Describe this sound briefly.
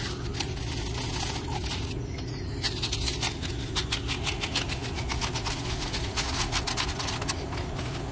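Dry crumbled material sprinkled from a cup onto the top of a worm bin: faint rustling with many light ticks.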